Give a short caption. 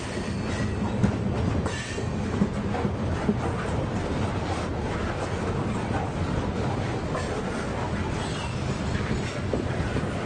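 Coal train's freight cars rolling steadily past close by, the wheels clattering over the rail joints.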